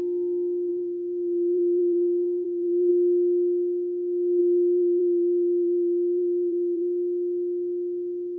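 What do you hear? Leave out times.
Singing bowls sounding a steady low hum that slowly swells and fades.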